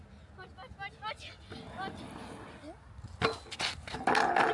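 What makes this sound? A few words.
kick scooter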